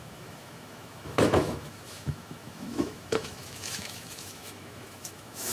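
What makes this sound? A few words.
tap and knife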